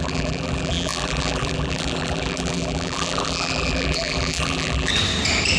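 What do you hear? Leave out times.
Badminton rackets hitting a shuttlecock during a doubles rally in a large indoor hall.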